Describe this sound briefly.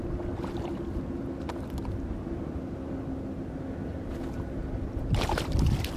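Wind buffeting the microphone over water, with a faint steady low hum.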